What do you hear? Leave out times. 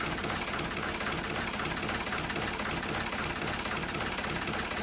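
Ford diesel tractor engine idling steadily with a rapid diesel clatter, freshly started from cold after the glow plugs were warmed and the engine plugged in to preheat.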